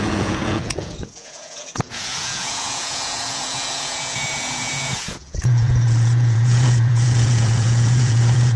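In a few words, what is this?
metal lathe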